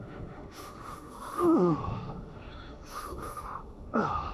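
Sea lion calling three times, about two seconds apart, each call sliding steeply down in pitch; the middle one is the loudest.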